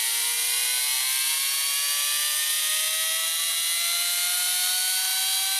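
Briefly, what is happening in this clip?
A small compressed-air Tesla turbine spinning up on air from a 115 PSI tank.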